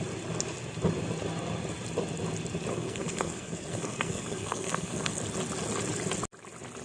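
Thick ground garlic, ginger, onion and tomato masala paste bubbling and spluttering as it fries in hot oil in a kadai, the paste still cooking down. Steady, with many small pops; it stops abruptly about a second before the end.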